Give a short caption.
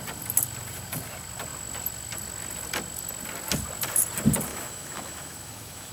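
Scattered light clicks and a few dull knocks.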